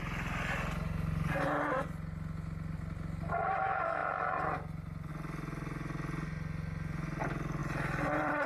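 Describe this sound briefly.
A 1-ton mini excavator runs steadily.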